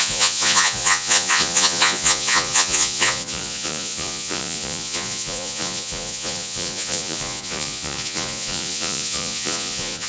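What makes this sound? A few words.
frying rice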